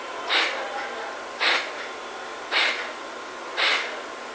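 Kapalbhati breathing: four short, forceful exhalations pushed out through the nose, about one a second, with the passive in-breath not heard between them. This is the intermediate rhythm of one forceful exhale per second.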